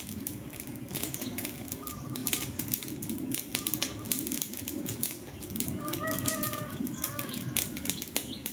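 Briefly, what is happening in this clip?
Wood campfire crackling.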